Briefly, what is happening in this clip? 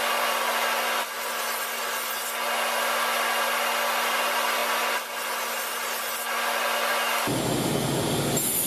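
Table saw running with a steady hum while its blade rips through large wood panels.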